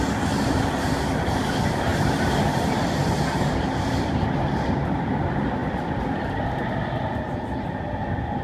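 Cabin running noise of a Kawasaki C151 MRT train in motion: a steady rumble of wheels on rail and car body. It grows duller about halfway, then eases off gradually toward the end.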